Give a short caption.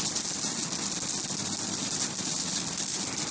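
Heather shrub burning in tall flames.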